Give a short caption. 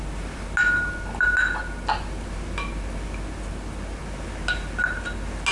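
Wooden chopsticks, a wooden spatula and the rim of a ceramic bowl tapping and clinking against a glass jar while wet fruit slices are packed into it. The clinks come singly and in small clusters, some ringing briefly.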